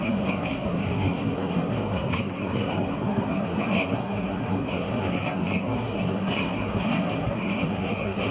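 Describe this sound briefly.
Interior sound of a Scania K230UB city bus with its 9-litre Scania DC9 diesel pulling steadily under load on a climb. The steady engine drone comes with road noise and rattling from a bus in the worn, run-down state typical of its fleet.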